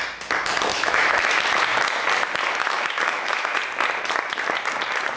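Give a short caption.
Audience applauding.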